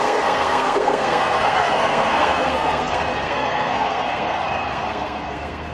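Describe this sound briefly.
Class 66 diesel locomotive and its container wagons passing close by, wheels rolling on the rails with a steady high whine.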